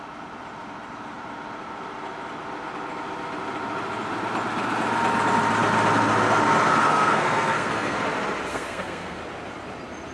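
ÖBB class 2062 diesel locomotive passing close by at low speed. Its engine grows louder as it approaches, is loudest as it goes past, then fades. The coaches follow, rolling by on the rails.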